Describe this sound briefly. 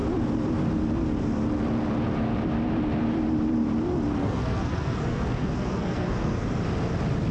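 Racing hydroplane's engine running hard at speed, heard from on board over heavy wind and water rush. The engine note holds steady with a slight warble.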